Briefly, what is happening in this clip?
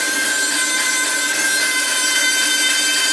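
Bandsaw running and cutting a curve in a pine block, a steady whine with a hiss.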